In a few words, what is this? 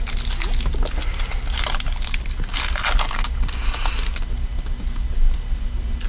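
foil wrapper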